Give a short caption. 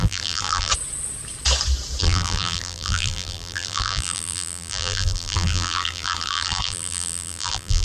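A soft sponge is squeezed and released again and again under the water in a filled sink.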